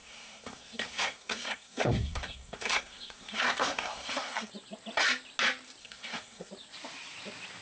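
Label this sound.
rooster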